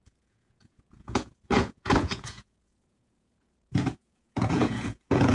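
Cardboard shipping box being handled and set down on a wooden table: a series of thumps and scraping rustles that begin about a second in, with longer scrapes near the end.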